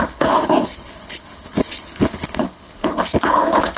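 Scissors cutting through cotton T-shirt fabric: a cluster of snips in the first second, a quieter pause, then another run of snips near the end.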